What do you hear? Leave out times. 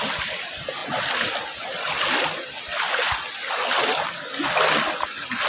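Shallow river water splashing and sloshing as a man wades and hauls a cast net in by its rope.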